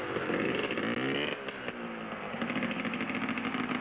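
Yamaha PW50's small single-cylinder two-stroke engine running while the bike lies on its side stuck in a mud puddle. The pitch rises briefly about a second in, then holds steady.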